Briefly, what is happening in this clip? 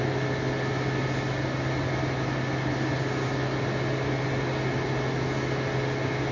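Steady low mechanical hum with a faint even hiss, unchanging throughout, with no knocks or clicks.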